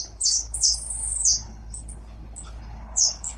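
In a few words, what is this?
songbird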